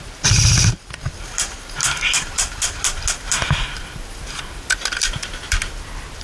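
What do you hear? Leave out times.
Airsoft rifle firing two rapid full-auto bursts.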